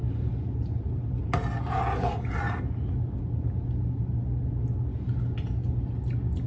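Steady low hum of a kitchen with a steaming pot on the stove. About one and a half seconds in there is a short rushing noise lasting a little over a second, and a single sharp click comes near the end.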